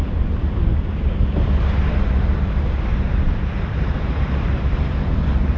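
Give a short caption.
Harbour ferry under way: the steady low drone of its engine, with wind buffeting the microphone and water rushing along the hull, the wind and water noise swelling a few times.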